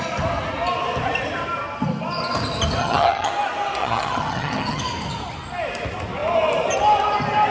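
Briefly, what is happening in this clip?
Basketball being dribbled on a hardwood gym floor, with short squeaks of sneakers as players run and cut, echoing in a large gym.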